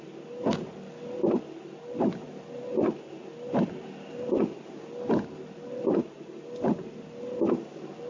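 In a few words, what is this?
windscreen wiper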